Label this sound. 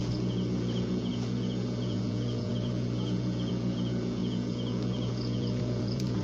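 insect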